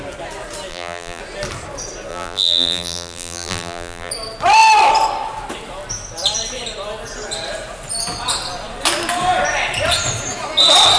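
Live basketball play in a gymnasium: a ball dribbling on the hardwood and sneakers squeaking briefly, with players' and spectators' voices and a loud shout about four seconds in.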